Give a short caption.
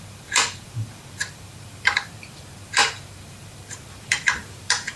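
Irregular sharp metallic clicks and taps, about a dozen, of a wrench, bolt and alternator case knocking together as an alternator is bolted onto its mounting bracket.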